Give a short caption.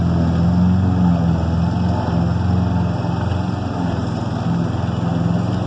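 Steady low drone of a motor running in the background.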